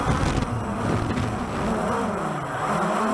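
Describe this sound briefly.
Walkera TALI H500 hexacopter's rotors whirring. Their pitch rises and falls as the motors pulse to hold position against strong gusts, with wind buffeting the microphone in a low rumble.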